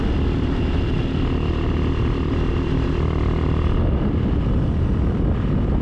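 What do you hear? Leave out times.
A motor vehicle's engine running at a steady speed while on the move: a constant loud drone with no change in pitch.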